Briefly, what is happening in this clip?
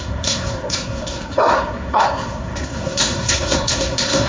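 Moluccan cockatoo barking like a dog: a series of short, sharp barks at uneven intervals.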